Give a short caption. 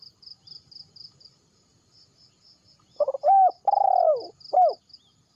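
Spotted dove (tekukur) cooing.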